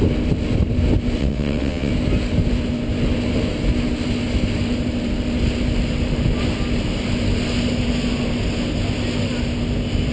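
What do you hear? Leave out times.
Passenger ferry's engine running with a steady low drone and rumble while under way, with wind buffeting the microphone.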